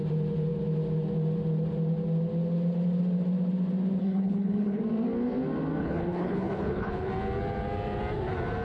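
Modlite race car engine heard from inside the cockpit, running at steady revs, then rising in pitch from about halfway as the car accelerates, with road and chassis noise underneath.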